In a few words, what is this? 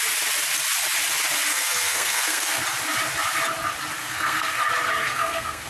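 sizzling sauce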